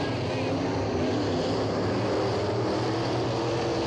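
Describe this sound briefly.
A pack of limited late model dirt-track race cars running at speed around the oval, their engine notes rising and falling as they go around.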